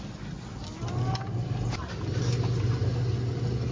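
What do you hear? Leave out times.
A motor vehicle engine running with a low steady hum that cuts out and comes back a few times.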